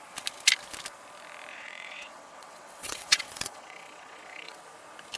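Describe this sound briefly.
Motor oil pouring from a quart bottle into a funnel in the engine's oil filler neck. The bottle glugs in three bursts of sharp gulps as air gets back in, with a soft pouring hiss in between.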